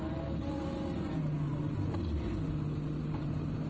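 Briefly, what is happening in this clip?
Diesel engine of a Halla 130 wheel excavator running steadily under load, heard from inside the cab, with a hydraulic whine that rises and falls several times as the boom and bucket move earth.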